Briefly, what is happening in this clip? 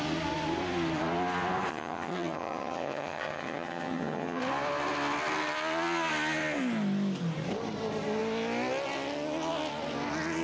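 Autocross buggy engines revving high on a dirt track, the pitch climbing and dropping again and again as the cars accelerate, change gear and back off for corners.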